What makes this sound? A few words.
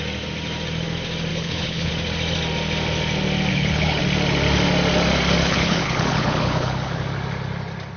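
tractor engine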